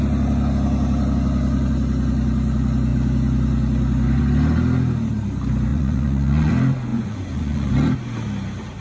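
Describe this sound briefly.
Heavy diesel engine of construction machinery working, its pitch rising and falling under load.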